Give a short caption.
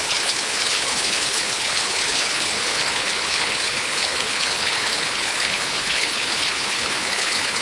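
Steady rain falling on palm trees and wet, puddled ground: an even hiss that keeps up without a break.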